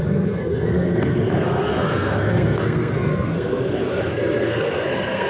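Steady street traffic noise: the engines of jeepneys and vans running close alongside a moving bicycle.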